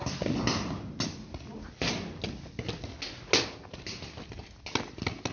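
Sporadic paintball marker fire: a handful of sharp pops at irregular intervals, the loudest about three and a half seconds in.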